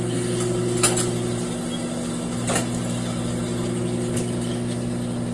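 Microwave oven running with a steady hum, heating an apple; three faint pops, spread out, come from the apple cooking inside.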